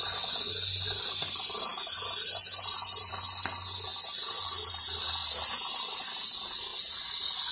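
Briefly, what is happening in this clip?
Stuart model beam engine running on live steam from a propane-fired Stuart 501 boiler: a steady high hiss.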